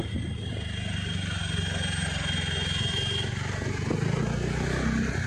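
TVS Ntorq scooter running at a steady speed with two-up riders, heard from the pillion: a steady low engine drone with road noise, and a faint high whine that stops about halfway through.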